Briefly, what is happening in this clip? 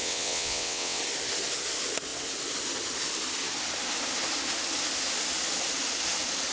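A small waterfall, water falling and rushing steadily, with a few faint clicks over it.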